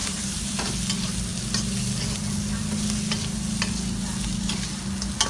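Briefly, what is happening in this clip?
Shrimp and flowering chives sizzling in a steel wok while a metal spatula stirs and scrapes them.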